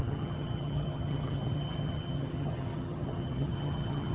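Steady low rumble of a distant construction site carried through the forest, with a faint thin high tone held through most of it. The sound fades out near the end.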